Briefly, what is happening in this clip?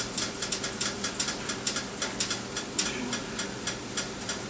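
Hot cooking oil in a pan crackling and popping.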